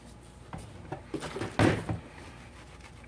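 Small handling noises on a workbench, with one loud, sudden clunk about one and a half seconds in.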